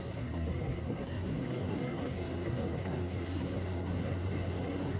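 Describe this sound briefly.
AMT commuter train of Bombardier bilevel coaches passing close by, wheels clattering over the rails.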